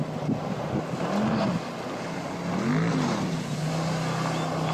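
Motorboat engine running steadily and revved up and back down twice, with two sharp thumps early on.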